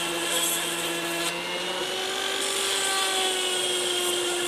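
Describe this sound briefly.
Dremel rotary tool with a small diamond bit running at high speed, grinding a sharpening notch into a hardened steel knife blade.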